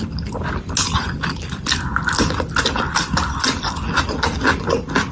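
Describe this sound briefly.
Close-miked chewing and biting: many small wet mouth clicks and crunches from eating chicken adobo with rice, with crisp bites into a raw cucumber slice.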